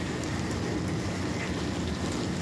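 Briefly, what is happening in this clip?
HO scale model freight cars rolling slowly along sectional track, a steady low rumble of wheels on the rails with a few faint clicks.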